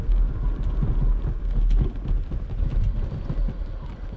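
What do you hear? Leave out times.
Wind buffeting the microphone and a low rumble from a QuietKat electric bike riding over rough grass, with a few faint rattles.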